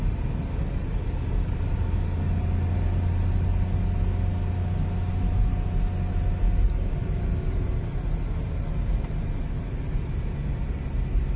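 Steady low rumble of a car driving, heard from inside the moving car's cabin: engine and road noise.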